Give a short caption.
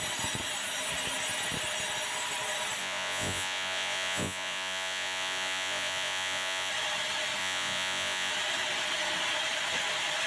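Large vertical band sawmill ripping dry, very hard bengkirai (yellow balau) timber, a steady, even high saw noise.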